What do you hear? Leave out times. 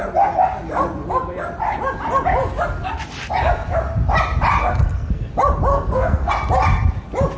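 Small white dogs barking and yapping over and over in quick, short barks.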